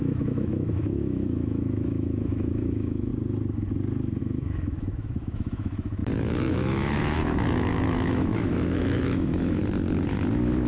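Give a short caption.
250cc dirt bike engine heard from the rider's helmet, running under load on a rough dirt track, its pitch rising and falling with throttle and gear changes.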